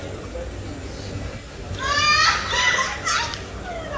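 Street ambience with a steady low hum. About halfway through, a quick run of shrill, high-pitched rising squeals is followed by a longer shrill cry, lasting about a second and a half; these are the loudest sound.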